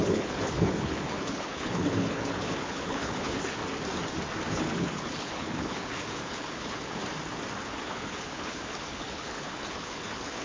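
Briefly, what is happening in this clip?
Heavy rain falling steadily, with thunder.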